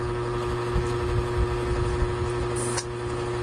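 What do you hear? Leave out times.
A steady machine hum with several constant tones and a low rumble, like an appliance motor running.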